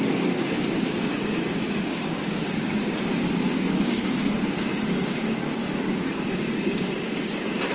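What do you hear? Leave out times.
Steady low rumble of street traffic, cars and motorbikes running past.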